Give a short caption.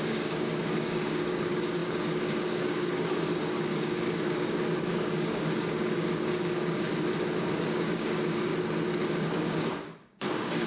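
Countertop blender pulverising a whole raw fish with a lemon wedge in water.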